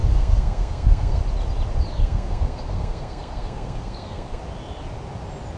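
Wind buffeting the microphone, easing off about halfway through, with a series of short, high bird chirps in the middle.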